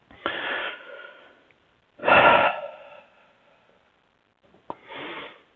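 A man's breaths, faint, in three short puffs, the middle a half, about two seconds in, the loudest, like a sigh. A small click just before the last one.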